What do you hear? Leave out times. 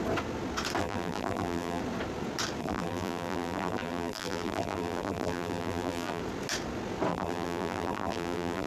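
Irregular sharp clicks and taps of a hand screwdriver working screws out of a TV's plastic back cover, with loose screws dropped into a plastic cup.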